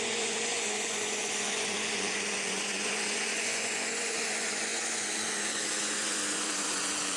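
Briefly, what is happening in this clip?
Mini pulling tractor's engine running at full throttle under load as it drags the weight sled, a loud, steady engine note that holds its pitch.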